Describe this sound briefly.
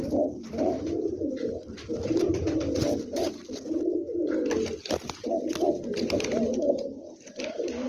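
Domestic pigeons cooing without pause, several birds overlapping.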